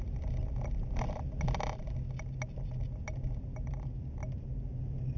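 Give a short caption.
Car interior noise while driving.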